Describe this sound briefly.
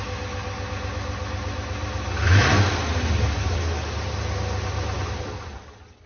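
Chevy small-block V8 started by a Remy PG260 gear-reduction starter.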